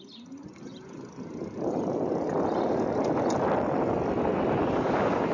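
Wind buffeting the microphone of a moving e-bike: it comes on suddenly about one and a half seconds in and stays loud and steady. Before that, a few faint rising whines as the bike picks up speed.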